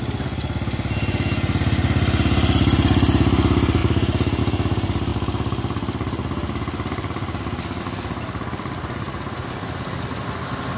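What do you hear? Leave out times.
Motorcycle engines running as the bikes ride past.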